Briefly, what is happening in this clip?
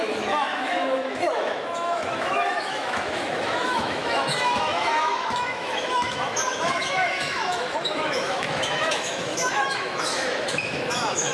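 Basketball game in a large gym: a ball dribbling on the hardwood court over steady crowd chatter and voices from the stands, echoing in the hall.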